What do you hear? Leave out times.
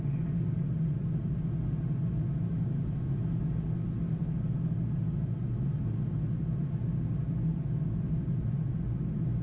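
Steady low rumble inside a Boeing 787-9 flight deck on final approach: airflow and engine noise, unchanging throughout.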